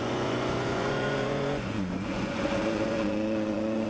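Honda CBR1000RR sportbike's inline-four engine pulling along at road speed, over a rush of wind noise. Its note climbs slightly, dips briefly about two seconds in, then holds steady.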